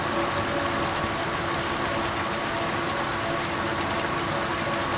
Mergenthalerring, Berlin, Deutschland - A100 - bauabschnitt 16 / federal motorway 100 - construction section 16: agitator and pump
cleaning the drum of a concrete mixer truck, pump separates concrete and water, water runs into the basin, agitator starts agitating
january 2014
Berlin, Deutschland, European Union, 22 January 2014, 16:30